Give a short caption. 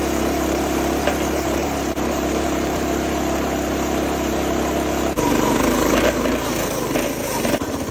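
A minibike's small engine running while being ridden, its engine speed stepping up and down several times as the throttle changes.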